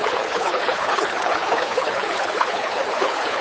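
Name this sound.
stream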